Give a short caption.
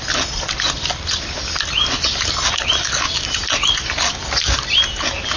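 Close-up chewing with wet mouth clicks and lip smacks, a person eating som wua, Isan fermented sour beef.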